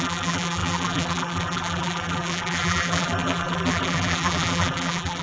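Hot-air balloon propane burner firing: a loud, steady roar with a low drone underneath, dropping away near the end.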